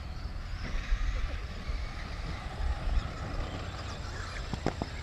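Radio-controlled short-course trucks running on a dirt track: a steady hiss with a low rumble underneath, faint whining in the second half, and a few sharp clicks near the end.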